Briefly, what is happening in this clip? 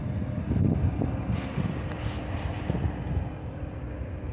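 Low rumble of a car driving slowly across a parking lot.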